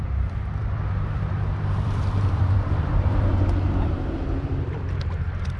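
Steady low rumble with a fainter hiss, as wind blows across an outdoor camera microphone.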